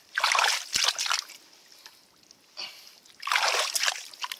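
Wet mud and muddy water sloshing and squelching as an arm digs down into a flooded hole in the mud, in a few irregular splashy bursts, the longest about a second.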